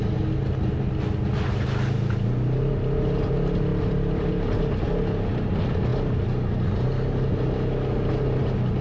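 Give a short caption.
Polaris RZR side-by-side's engine running steadily at trail-riding speed, its pitch shifting slightly up and down.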